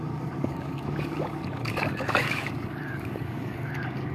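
A hooked carp splashing at the water's surface near the bank, with one short loud burst of splashing a little past one and a half seconds in. A steady low motor hum runs underneath.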